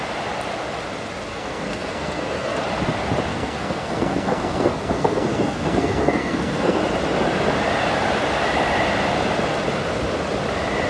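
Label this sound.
wind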